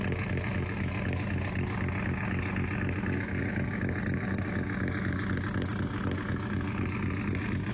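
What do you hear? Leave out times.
GM LS V8 truck engine with a Brian Tooley Racing Stage 4 truck cam, cold-starting.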